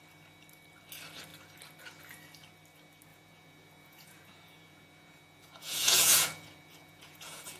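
Close-miked eating of curry noodles with wet mouth sounds and chewing, and one loud slurp of noodles lasting about half a second, roughly two-thirds of the way in.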